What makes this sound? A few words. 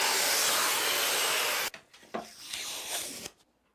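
circular saw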